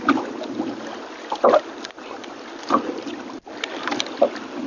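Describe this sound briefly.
Mostly quiet: faint water lapping against a small boat, with three soft clicks as a fishing hook is worked out of a caught fish's mouth by hand.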